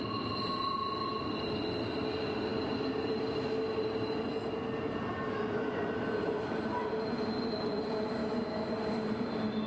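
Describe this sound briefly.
Double-stack container cars of a freight train rolling over a steel trestle bridge, with a steady rumble of wheels on rail. Several long, high-pitched wheel squeals come and go at different pitches over it.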